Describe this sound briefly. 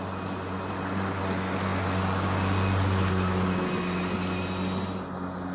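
EGO 21-inch lower-powered single-blade battery lawn mower running, a steady electric motor and blade hum while it cuts grass and bags the clippings. It grows louder and softer a few times as it moves about.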